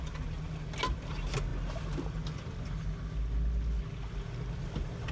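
Off-road vehicle's engine running low and steady as it crawls along a rutted, muddy trail, heard from inside the cab, with two sharp knocks from the vehicle jolting about a second in.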